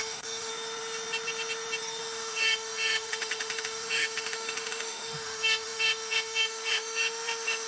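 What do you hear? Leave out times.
Handheld electric engraving tool running at a steady whine while its bit cuts lines into a dark slab. The bit scrapes in bursts of rapid ticking as each stroke is cut.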